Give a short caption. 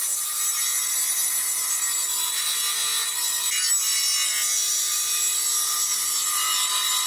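Benchtop table saw running and cutting through wood, a dense, loud whir.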